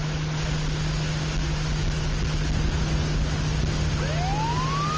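Patrol boat's engine running steadily under way, with wind and water rushing past. About four seconds in, a police siren starts up, one rising wail.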